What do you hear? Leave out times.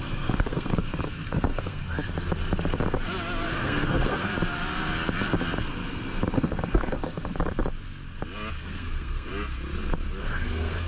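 Honda 250 motocross bike engine heard from on the bike as it is ridden around a dirt track, the revs rising and falling over and over as the rider accelerates, shifts and backs off. Wind rushes over the microphone, and frequent short knocks come through as the bike hits bumps.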